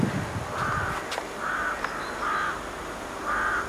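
Crows cawing, short harsh calls repeated about four times at uneven intervals, with a brief low rumble at the very start.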